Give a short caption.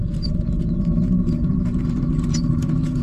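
Nestlings in the nest giving faint, high, scattered cheeps and clicks, begging calls.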